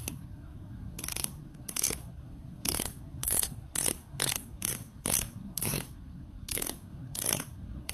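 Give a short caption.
Rotating bezel of a Hugo Boss Admiral stainless steel chronograph turned by hand, ratcheting in short runs of clicks about a dozen times.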